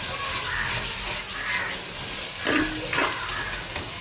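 Chopped onion, tomato and green chillies sizzling gently in oil in an earthenware pot while being stirred with a plastic spoon. There are two short clacks of the spoon against the pot about two and a half and three seconds in.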